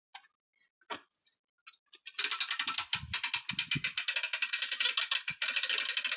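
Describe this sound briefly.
Winch on a homemade mini forklift being cranked by hand, its ratchet pawl clicking in a fast, even run as it raises the forks with a loaded cardboard box.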